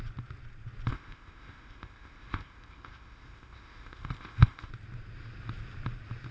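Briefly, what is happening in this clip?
Mountain bike ridden fast over a rough dirt singletrack: a steady low rumble and hiss of tyres on the trail.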